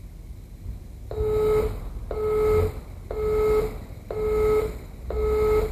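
Clay trap release controller beeping a countdown, five short beeps about one a second on one steady tone, during the solo-pairs release delay, followed by a click near the end.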